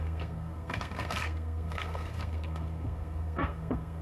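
Tarot cards being shuffled by hand: a run of quick papery snaps and clicks, thickest about a second in, then two sharper knocks near the end, over a steady low hum.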